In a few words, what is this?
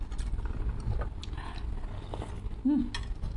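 cutlery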